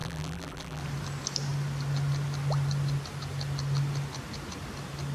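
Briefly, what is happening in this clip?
A beaver chewing its food.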